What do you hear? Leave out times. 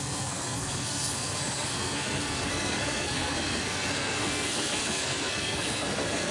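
A long Norfolk Southern freight train's cars rolling past at speed: a steady rumble and clatter of steel wheels on rail.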